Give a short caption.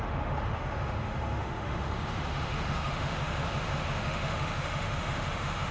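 Diesel engine of a 2006 International truck idling steadily. After a brief break.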